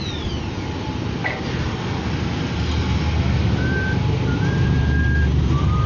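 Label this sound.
vehicle engine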